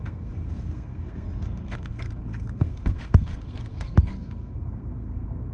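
Light scattered clicks and knocks of a spinning rod and reel being worked from a kayak, with a few louder thumps around the middle, over a low steady rumble.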